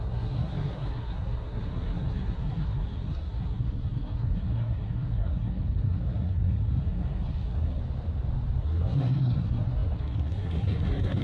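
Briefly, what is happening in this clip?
Classic cars and motorcycles in slow street traffic, engines running in a steady low rumble.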